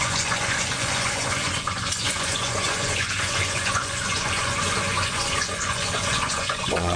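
Hand shower head running steadily into a plastic jug, the stream splashing as it fills. This is the cold water left in the pipes being run off and saved until the hot water arrives.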